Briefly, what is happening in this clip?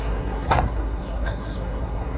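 Steady rush of river water flowing past, under a low wind rumble, with scattered short high bird chirps.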